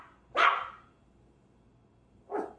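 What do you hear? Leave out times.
German Shepherd barking in volleys of two to about seven quick, sharp barks, with short stretches of silence between them.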